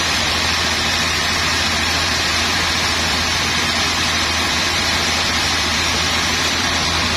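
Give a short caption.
Band sawmill running steadily, its blade cutting lengthwise through a trembesi (rain tree) log: a continuous loud machine noise over a low hum.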